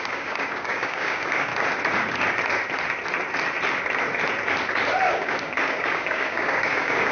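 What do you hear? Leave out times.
Audience applauding steadily, a dense patter of many hands clapping, with a few voices calling out over it.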